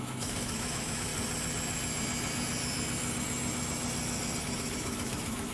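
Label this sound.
bandsaw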